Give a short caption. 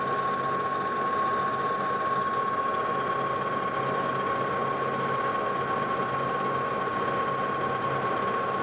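Lodge & Shipley metal lathe running under power feed, its tool taking a cut along a steel shaft and turning it down to size. A steady high-pitched whine rides over the machine's running noise.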